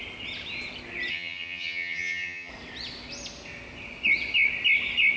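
Several birds calling at once in a chorus of chirps and whistled, arching notes. About four seconds in, one bird starts a run of loud repeated notes, about three a second.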